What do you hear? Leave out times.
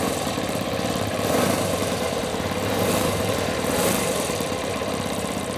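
Enya 120 glow engine of a radio-controlled Carl Goldberg Ultimate biplane idling steadily as the model taxis on the runway.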